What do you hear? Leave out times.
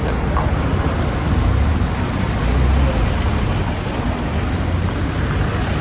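Steady outdoor background noise with wind buffeting the microphone, a fluctuating low rumble, and a few faint ticks.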